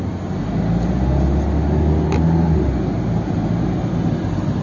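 Car engine and road noise heard from inside the cabin while driving, a low steady rumble with an engine hum that stands out between about one and three seconds in. A single short click a little after two seconds in.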